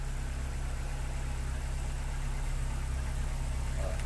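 Chevrolet Corsa 1.6 8-valve four-cylinder petrol engine idling steadily, running on a newly replaced fuel pressure regulator.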